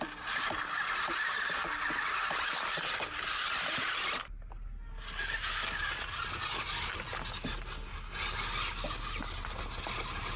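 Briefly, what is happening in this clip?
Small electric RC rock crawler driving over loose river stones: its motor and gears whir in uneven surges as the throttle comes and goes, with the clicks and knocks of tyres and chassis against the rocks.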